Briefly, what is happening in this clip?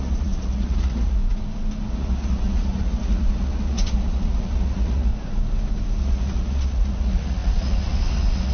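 Ashok Leyland bus's diesel engine running under way, heard from inside the driver's cabin as a steady low drone mixed with road noise.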